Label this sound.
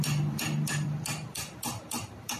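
hammer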